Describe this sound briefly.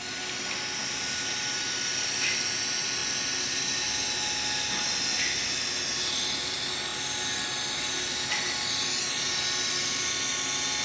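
TIG welding arc on the root pass of a steel pipe joint.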